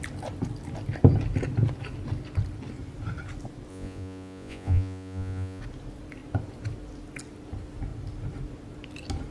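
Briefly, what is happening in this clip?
Close-miked mouth sounds of eating instant noodles: chewing and slurping, with chopsticks and a metal spoon scraping and clicking on the plate.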